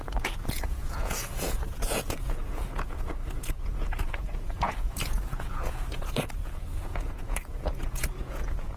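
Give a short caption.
Close-up biting and chewing of a soft chocolate-filled egg tart, picked up by a clip-on microphone. The wet mouth sounds and small irregular clicks run on without a pause, over a steady low hum.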